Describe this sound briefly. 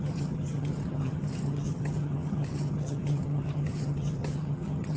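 Handling noise from a phone carried while walking: irregular soft clicks and scrapes over a steady low hum.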